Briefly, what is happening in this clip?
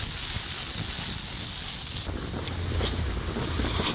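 Wood fire crackling under a wok of broth.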